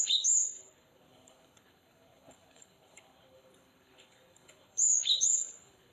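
Cinereous tit calling: two bursts of sharp, high, downward-sweeping notes, each a quick pair, the second burst about five seconds after the first.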